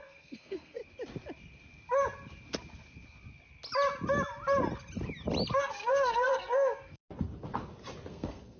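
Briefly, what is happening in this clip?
A dog whining in strings of short, quick rising-and-falling cries, with pauses between the strings.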